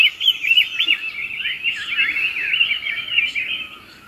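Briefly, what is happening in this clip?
A chorus of many small forest birds chirping and twittering without a break, quick high notes overlapping, with a few lower calls now and then.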